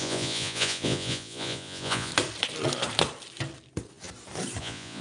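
Clear plastic packaging bag crinkling and tearing as hands pull it open inside a cardboard box, an irregular run of crackles and rustles.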